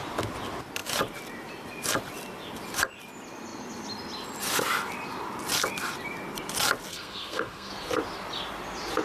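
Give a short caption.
Irregular clicks and knocks of hands-on food preparation on a wooden table: a wooden lid set over a wooden bowl of dough, a small knife peeling onions.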